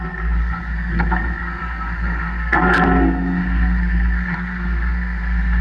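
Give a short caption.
Tractor-towed Kverneland boom sprayer at work applying liquid fertiliser, heard close from the boom: a steady machine hum and low rumble, with scattered rattling knocks as the boom rides over the field.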